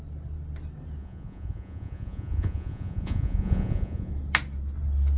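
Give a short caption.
Scattered clicks and light scraping as hands work the rubber door seal around the drum opening of an LG front-loading washing machine.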